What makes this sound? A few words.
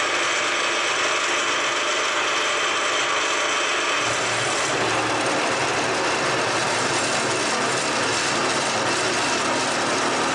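milling machine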